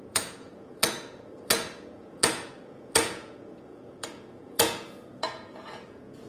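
Hand hammer striking a steel drift set in the eye of a forged axe head held in a vise, opening the eye out. About eight hard metallic blows come roughly one every 0.7 seconds, each ringing briefly, with a lighter, ringing tap near the end.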